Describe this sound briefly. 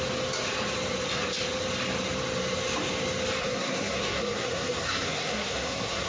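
Workshop machinery running with a steady hum, with scattered clinks and knocks through it.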